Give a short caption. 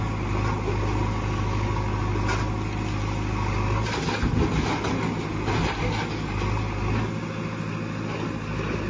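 Heavy-machine engine running steadily.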